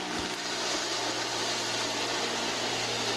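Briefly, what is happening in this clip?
ATV engine held at a high, steady rev as the quad bogs down in deep mud, its wheels spinning without getting out.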